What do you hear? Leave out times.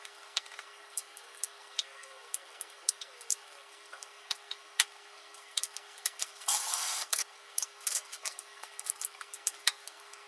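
Wooden chopsticks clicking and scraping against a ceramic bowl as a salad is tossed: irregular light clicks throughout.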